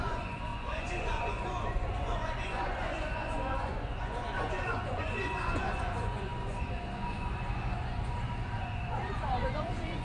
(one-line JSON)
{"title": "Zhongxiao E. Rd., Taipei City - Students and people flee", "date": "2014-03-24 06:36:00", "description": "Riot police in violent protests expelled students, All people with a strong jet of water rushed, Riot police used tear gas to attack people and students, Students and people flee", "latitude": "25.05", "longitude": "121.52", "altitude": "27", "timezone": "Asia/Taipei"}